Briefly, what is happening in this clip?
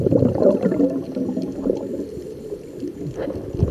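Scuba regulator breathing underwater.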